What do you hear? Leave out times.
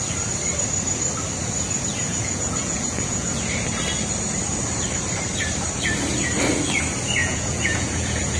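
Steady high-pitched insect drone of a rice paddy.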